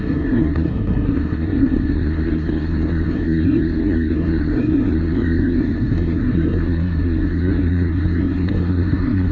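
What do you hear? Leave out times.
Motorcycle engine running steadily while riding, its pitch wavering a little with the throttle.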